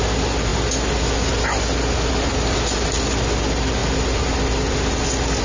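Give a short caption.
A steady fan-like hum in the workshop, with a few faint small clicks and taps from handling a circuit board and soldering iron.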